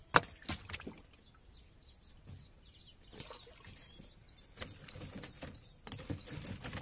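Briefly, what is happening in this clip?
Birds chirping in short trills, with a few sharp knocks.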